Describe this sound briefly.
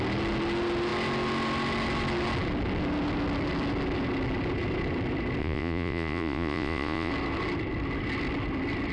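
Midwest Modified dirt-track race car's V8 engine at racing speed, heard from inside the cockpit: very loud, its revs climbing and falling back again and again through the laps.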